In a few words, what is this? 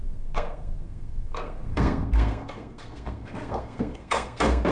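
wall clock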